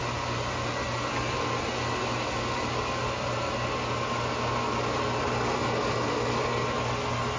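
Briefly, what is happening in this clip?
Counter-rotating brush (CRB) floor machine running steadily, its cylindrical brushes scrubbing a greasy terrazzo kitchen floor.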